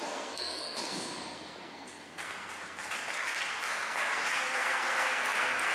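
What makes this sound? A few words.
applause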